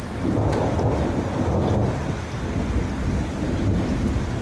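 Thunder rolling in a long low rumble that swells and eases several times, with rain falling.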